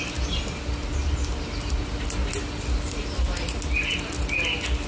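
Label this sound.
bird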